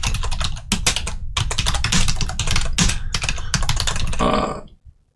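Typing on a computer keyboard: a quick, irregular run of keystrokes that stops shortly before the end.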